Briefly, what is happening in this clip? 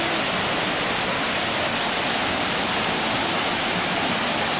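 Waterfall about 15 metres high pouring onto rocks: a steady, unbroken rush of falling water at an even level throughout.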